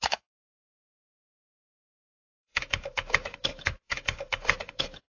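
A single sharp click, then a computer keyboard being typed on in a quick run of keystrokes for about two and a half seconds, with a brief break midway, as a password is entered.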